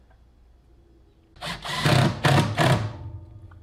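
Cordless drill driving a screw to fix a hinge onto the wooden rack, run in three quick surges over about a second and a half.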